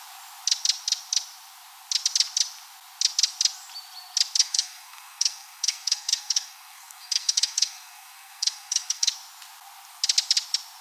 Sound effects > Animals
birds eurasian wren alarm close3
Eurasian wren bird singing
nature, birds, wren, birdsong